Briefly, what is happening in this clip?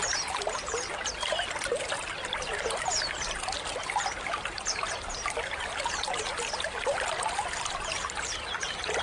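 A colony of white-eyes (pleci) twittering and chirping together: a dense chorus of many short, quick calls without a break.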